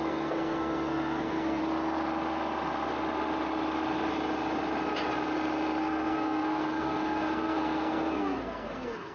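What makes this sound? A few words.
tractor engine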